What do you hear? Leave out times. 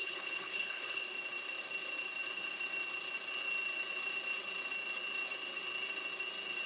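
Wind-up alarm clock ringing loudly and without a break, a steady high-pitched ring that starts abruptly.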